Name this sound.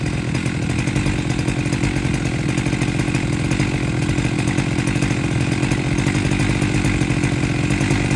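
chainsaw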